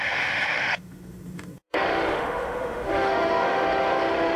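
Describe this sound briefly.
Diesel freight locomotive's air horn sounding the grade-crossing pattern, long, long, short, long, as the train approaches the crossing, over the low rumble of the train.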